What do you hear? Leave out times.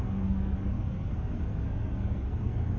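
Steady low rumble of an idling car engine.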